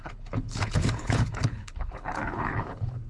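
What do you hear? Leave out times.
A quick run of knocks and thumps on a fiberglass boat deck.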